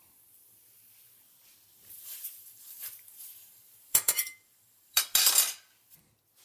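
Metal ladle clinking against stainless steel saucepans as tomato sauce is ladled onto pasta: a few sharp clinks about three and a half seconds in and again about a second later, with fainter taps near the end.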